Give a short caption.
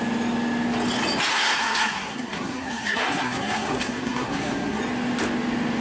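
Rear-loader garbage truck's engine running with a steady hum at a raised idle while it powers the cart tipper and packer hydraulics.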